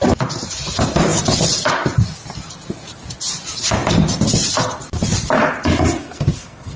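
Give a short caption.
A long, thin wooden rolling pin rolling noodle dough out on a floured tabletop, knocking and clattering against the table.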